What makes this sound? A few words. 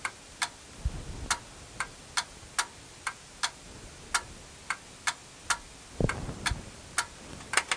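clicks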